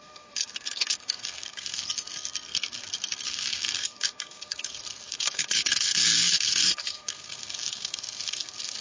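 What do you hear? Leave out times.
Hand work on a model airplane wing: irregular scraping, clicking and rattling of tools and small parts being handled, with a few louder scrapes.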